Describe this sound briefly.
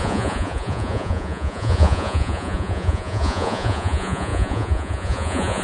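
Small waves breaking and washing up a sand-and-pebble beach, with wind buffeting the microphone in a steady low rumble.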